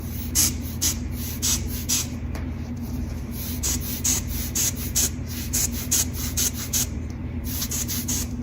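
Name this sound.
marker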